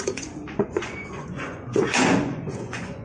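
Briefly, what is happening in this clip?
Small plastic toy dishes and pieces being handled and set down on a tiled floor: a scatter of light taps and clicks.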